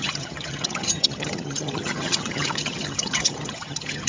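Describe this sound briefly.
Shallow seawater lapping over a bed of oyster shells, with scattered small clicks of shells being handled.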